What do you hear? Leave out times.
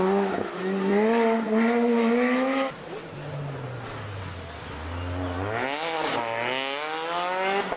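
Rally car engines accelerating hard through the gears. The first car revs up with quick upshifts.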